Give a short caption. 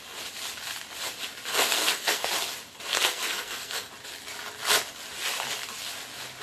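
Thin plastic bag crinkling and rustling in irregular bursts as it is pulled off a BMX seat post.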